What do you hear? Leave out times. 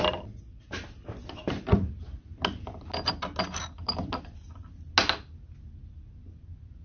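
Precision Matthews PM-727V benchtop milling machine drilling into a small metal bracket.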